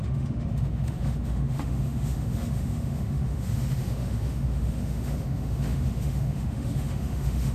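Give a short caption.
Shinkansen passenger cabin noise while the train runs: a steady low rumble.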